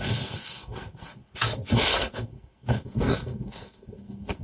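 Handling noise: a string of short rubs and scuffs of a hand and a marker moving over a sheet of paper close to the microphone, with brief quiet gaps between them.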